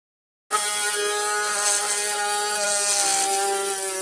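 Slite mini electric rotary grinder's small motor whining at a steady high pitch, coming in suddenly under a second in.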